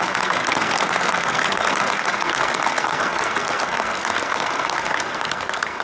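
Audience applauding, many hands clapping densely, thinning and fading out over the last second.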